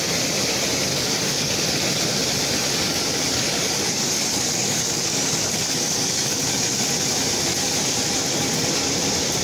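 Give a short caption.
Belt-driven workshop machine running steadily while it cuts a spinning blue plastic piece into curly shavings.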